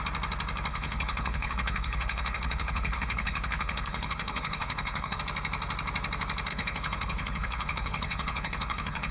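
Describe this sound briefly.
Wooden fishing boat's engine running steadily as the boat is underway, an even, rapid chugging with no change in speed.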